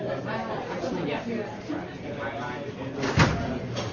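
Indistinct voices talking, with a single sharp thump about three and a half seconds in.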